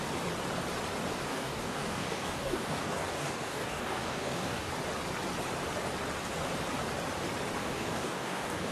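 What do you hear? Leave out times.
Steady, even rushing noise that does not change: the masking bed of a subliminal track, under which voiced affirmations are layered.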